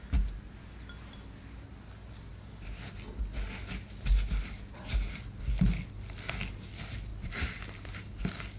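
Wire whisk beating cream cheese and sugar in a glass bowl: irregular scraping strokes, with light clinks of the wires against the glass, starting about three seconds in. One stronger knock comes near the middle.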